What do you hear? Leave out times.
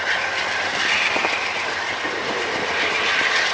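Amtrak passenger train cars rolling past as the train departs, the wheels clacking over rail joints with high-pitched squealing from the wheels on and off.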